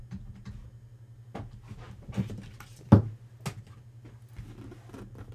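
A few light clicks and taps of things being handled on a desk, with one louder knock about three seconds in, over a low steady hum.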